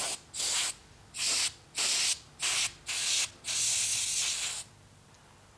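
Airbrush spraying paint in short hissing bursts, about seven of them with brief gaps, the last one about a second long. It stops near four and a half seconds in.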